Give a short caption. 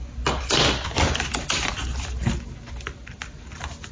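Paper banknotes and clear plastic binder envelopes rustling and crinkling as they are handled, in short irregular rustles with quiet gaps between.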